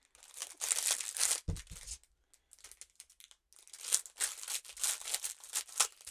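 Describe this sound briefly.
Clear plastic wrapping crinkling and rustling as it is cut and pulled off a roll of sticker tape with scissors, in two stretches.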